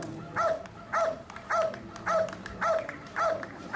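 A Belgian Malinois barks steadily and rhythmically, about two loud barks a second, as it guards the protection helper in front of it.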